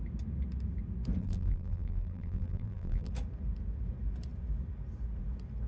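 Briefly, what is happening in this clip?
Vehicle driving along a road: a steady low rumble of engine, tyres and wind, with scattered light ticks.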